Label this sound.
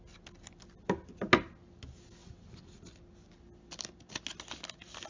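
card pack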